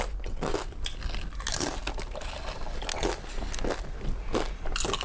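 Tortilla chips being bitten and chewed close to the microphone: a string of irregular, crackly crunches, the loudest about one and a half seconds in and again near the end.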